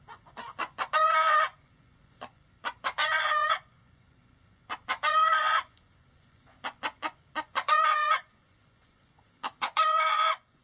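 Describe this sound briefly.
A chicken hen cackling over and over.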